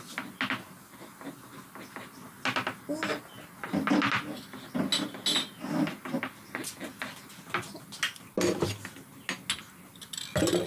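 Kitchen utensils and cookware clicking and knocking now and then as food is handled on a cutting board and around a rice cooker and frying pan.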